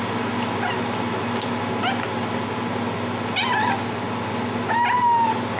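Domestic cats meowing and chirping at birds they see outside: a few faint short chirps, then two louder meows about three and a half and four and a half seconds in. A steady low hum runs underneath.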